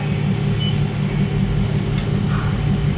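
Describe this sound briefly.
Steady low hum of a running 1500 W handheld laser welding machine with its built-in water chiller and cooling fans. Short high beeps sound now and then as the wire feeder's touchscreen keys are tapped, along with a few faint clicks.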